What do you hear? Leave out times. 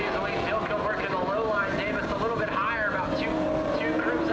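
Several dwarf race cars' motorcycle engines running hard together around a dirt oval, their notes rising and falling in pitch as the cars accelerate and lift through the laps.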